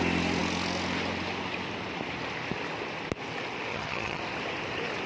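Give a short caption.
Fast floodwater rushing and churning.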